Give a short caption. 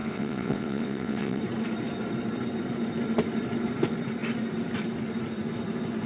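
Electric motor of a battery-powered rail kart, a 300-watt motor driving one rail wheel, running with a steady hum as the kart rolls along the track, with occasional sharp clicks.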